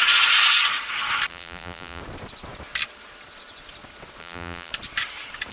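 Masking tape and plastic masking film being handled on a car body: a loud rasping rush lasting about a second and a half at the start, then a few faint crinkles and light ticks as the tape and film are pressed down.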